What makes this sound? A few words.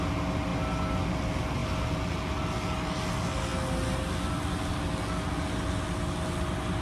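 combine harvester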